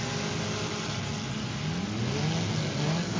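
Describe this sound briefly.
Several four-cylinder demolition derby cars revving their engines hard and repeatedly, many engine pitches rising and falling over one another.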